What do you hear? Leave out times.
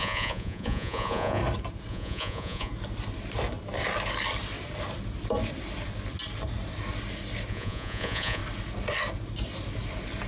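Metal spoon stirring rolled oats and dried fruit through a sticky melted butter, sugar and golden syrup mix in a stainless steel saucepan. It makes a soft, irregular shuffling and scraping, with occasional sharp clinks of the spoon against the pan.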